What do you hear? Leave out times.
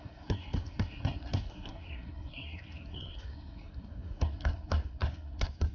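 Hammer nailing vinyl siding panels to a wooden wall.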